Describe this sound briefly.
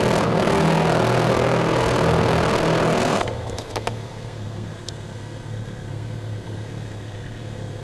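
Motorcycle engine running steadily under loud rushing wind noise, as heard from a moving bike.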